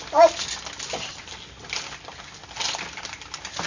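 A toddler's short, rising vocal sound about half a second in, then faint scattered taps and rustles.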